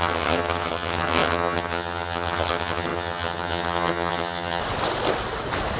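Wind buffeting the microphone in an unsteady low rumble over a steady rushing noise.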